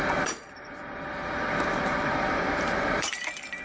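A claw hammer strikes a small ceramic piggy bank on concrete twice, two sharp cracks about three seconds apart, and the piggy bank shatters, its shards skittering briefly on the pavement after the second blow.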